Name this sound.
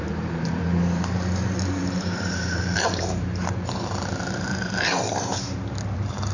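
dog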